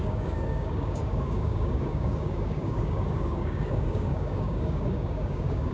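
Kawasaki Heavy Industries C151 MRT train running between stations, heard inside the passenger car: a steady low rumble from the wheels and running gear, with a faint steady whine above it.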